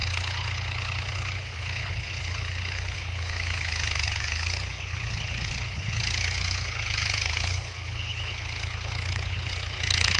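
Mahindra Yuvo 275 DI tractor's three-cylinder diesel engine running steadily under load as it pulls a cultivator through ploughed soil, a low steady hum, with a hiss over it that swells and fades.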